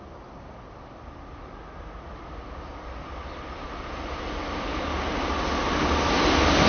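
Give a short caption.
Freight train passing close by.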